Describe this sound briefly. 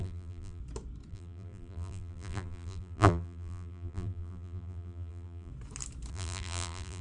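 Foil wrapper of a trading-card pack being torn open and crinkled.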